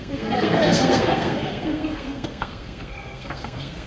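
Audience laughing and chattering, swelling about a second in and then dying down.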